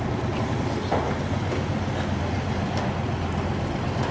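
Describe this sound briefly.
Two Pontiac Firebird drag cars' engines running at the starting line.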